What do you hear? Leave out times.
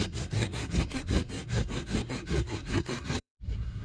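Curved pruning saw cutting through a dry branch.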